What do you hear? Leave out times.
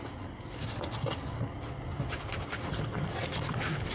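Scattered light clicks and scrapes of a metal hook tool prying at a plastic push-pin clip in a car's plastic cowl panel, the clip not yet coming free.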